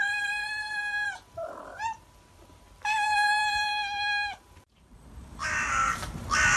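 A cat meowing: two long, drawn-out meows held at a steady pitch, with a short rising mew between them. Near the end a hissing outdoor noise swells twice.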